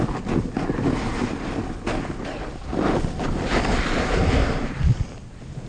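Wind buffeting the helmet or chest camera's microphone while riding fast downhill, with the scrape and hiss of edges cutting through chopped-up snow on each turn. It eases off after about five seconds.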